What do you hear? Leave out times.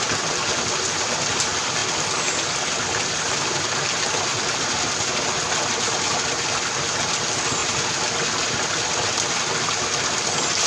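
Spring water pouring steadily from a pipe spout onto rocks and into a shallow pool.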